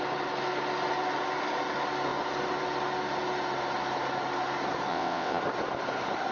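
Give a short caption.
Tomos 4 hp two-stroke long-shaft outboard motor running under way, driving a small boat.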